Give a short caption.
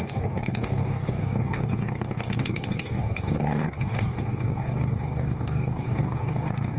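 ATV engine running steadily under way on a bumpy dirt trail, with rattling from the machine over the bumps.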